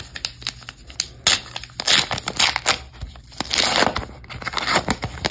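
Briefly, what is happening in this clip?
Foil-lined wrapper of a Flesh and Blood Dynasty trading-card booster pack being torn open by hand.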